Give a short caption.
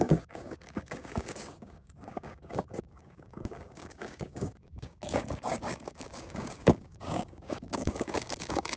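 Plastic mailer bags being torn open and a cardboard shipping box unpacked by hand: irregular ripping, crinkling plastic and scraping cardboard.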